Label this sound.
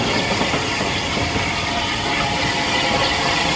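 steam locomotive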